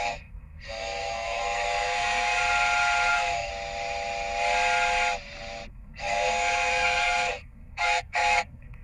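Steam locomotive chime whistle of LNER A4 No. 4464 Bittern, several notes sounding together as one chord. It gives a series of blasts: a long one of about four seconds, then shorter ones, ending with two quick toots.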